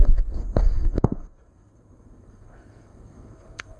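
Handling noise while a guinea pig is held and shifted up close to the microphone: low rumbling bumps and a few sharp clicks for about a second and a half. The sound then drops out to a faint room hum, with one small click near the end.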